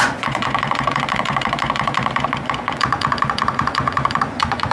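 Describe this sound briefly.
Typing on an Akko Tokidoki 5108S full-size mechanical keyboard with stock stabilizers.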